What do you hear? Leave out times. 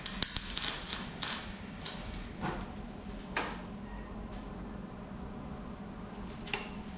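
MIG welder at work on sheet steel.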